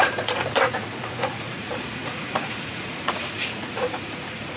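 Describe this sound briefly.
Scattered sharp clicks and knocks of plastic engine-bay parts handled by hand as electrical connectors and vacuum hoses are unclipped around the diverter valves of a BMW N54 engine.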